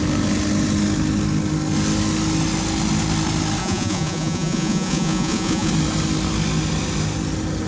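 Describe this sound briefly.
4,000 PSI hot-water pressure washer running steadily: a constant engine drone under the hiss of high-pressure water spraying from a rotary surface cleaner onto concrete.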